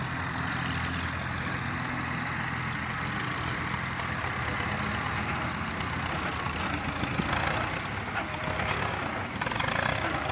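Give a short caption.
Tractor diesel engines running steadily, with engine and ground noise.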